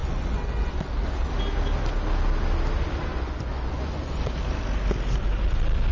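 Dense city traffic heard from a car moving slowly within it: a steady low rumble of engines and tyres.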